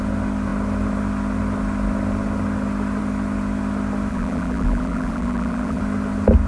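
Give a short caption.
Steady, even mechanical hum.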